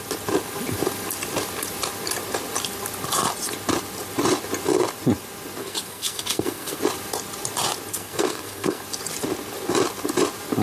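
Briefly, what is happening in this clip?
Close-miked chewing of a chocolate bar: irregular wet mouth clicks and crunches.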